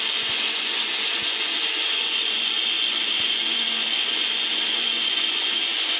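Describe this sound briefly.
Electric mixer grinder (mixie) running steadily, wet-grinding grated coconut with cumin seeds and green chillies into a paste.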